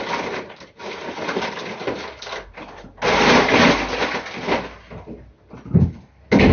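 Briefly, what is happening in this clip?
Kitchen work noise.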